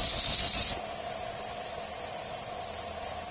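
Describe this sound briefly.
Insect chorus.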